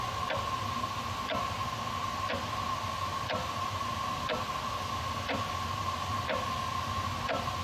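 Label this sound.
clock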